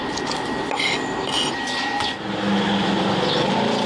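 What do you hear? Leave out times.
A knife clicks and taps sharply on a plastic cutting board as raw tuna is sliced, over a steady high hum.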